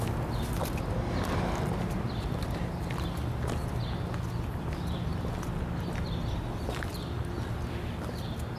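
Footsteps of someone walking outdoors, a few irregular light steps over a steady low background hum.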